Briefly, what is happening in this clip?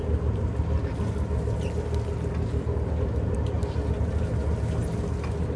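Steady low hum of a fishing boat's engine, with water sloshing against the hull and a few faint clicks.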